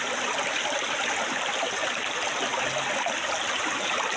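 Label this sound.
stream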